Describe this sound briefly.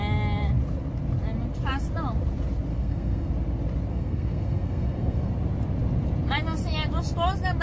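Steady low drone of a Scania 113 truck's diesel engine and road noise inside the cab at highway cruising speed. Short stretches of someone talking come and go over it.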